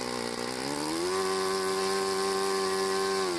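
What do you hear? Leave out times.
Saito FA-30 four-stroke glow model airplane engine running smoothly with its propeller, at a steady idle.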